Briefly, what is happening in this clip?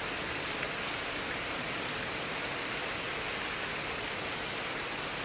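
Heavy tropical rain pouring steadily onto foliage and a roof, with water streaming off the roof edge; an even, unbroken hiss.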